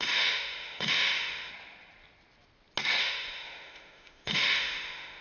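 Four single shots from an AR-15 rifle fired semi-automatically at an uneven pace: two about a second apart, then two more nearly two and then one and a half seconds later. Each sharp crack trails off in an echo lasting about a second.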